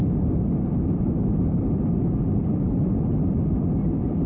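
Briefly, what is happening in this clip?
Airbus A320-232's IAE V2500 jet engines spooling up to takeoff thrust, heard inside the cabin.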